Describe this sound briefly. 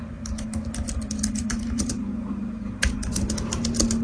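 Typing on a computer keyboard: irregular runs of key clicks.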